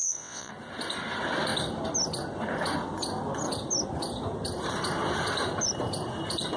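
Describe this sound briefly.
Caged red avadavats (red munias) giving short, high-pitched chirps again and again over a steady background noise.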